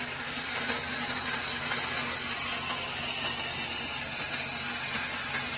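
Bandsaw running and cutting through a thin wooden panel: a steady motor hum under the even noise of the blade in the wood.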